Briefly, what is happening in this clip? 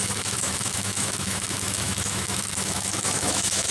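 Potato cutlets shallow-frying in a little oil in an iron pan.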